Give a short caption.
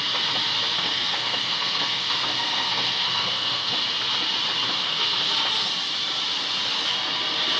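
Sawmill band saw running and cutting through rain tree wood, a loud, steady hissing machine noise.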